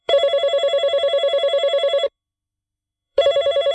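Telephone ringing with a rapid trill: one ring of about two seconds, a pause of about a second, then a second ring starting near the end.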